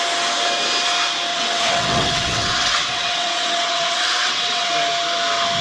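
A vacuum motor running steadily: a strong rush of air under a single steady whine, whose pitch wavers slightly about halfway through.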